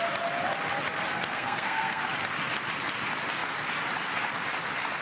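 Studio audience applauding steadily, with the people at the table clapping along.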